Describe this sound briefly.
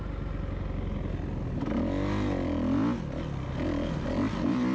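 Dirt bike engine being ridden hard, revving up and dropping back over and over.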